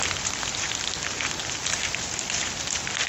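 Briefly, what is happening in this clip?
Falling wet snow ticking faintly and irregularly on dry fallen leaves, over a quiet hiss.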